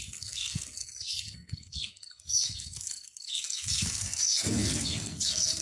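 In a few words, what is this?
bird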